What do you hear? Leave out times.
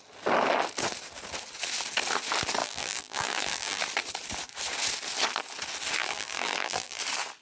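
Rubber-gloved hands squeezing a water-soaked bar of soap in thick lather: wet squishing and crackling of foam in irregular squeezes.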